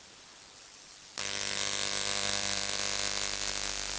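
Electrical mains hum and hiss from the microphone and sound system. It starts with a click after about a second and a half of dead silence and holds steady, easing off slightly near the end.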